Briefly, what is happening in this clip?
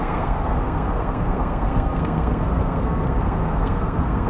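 Loud, steady rush of wind and road noise inside a moving chase car in a storm, with a few scattered ticks of rain striking the windshield.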